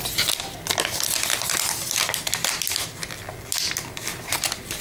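Paper stickers being handled by fingers: the sticker sheet crinkling as a sticker is peeled off and rubbed down onto paper, in a quick, irregular run of small crackles and rustles.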